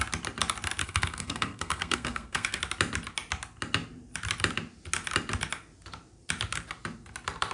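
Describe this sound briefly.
Fast continuous typing on an FL-Esports FL980 CP mechanical keyboard fitted with stock Kailh Box Red linear switches: a dense run of key presses with a few brief pauses.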